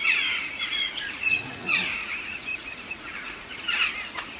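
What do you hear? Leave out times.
Birds chirping and calling, quick runs of short high notes again and again, over faint outdoor background noise.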